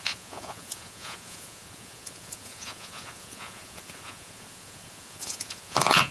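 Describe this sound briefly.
Small metal chain links and jump rings clinking and clicking lightly as they are handled.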